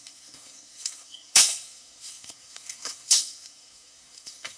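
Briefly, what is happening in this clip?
Shovels digging into rocky soil.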